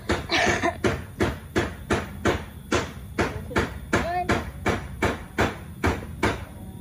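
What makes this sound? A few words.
knocking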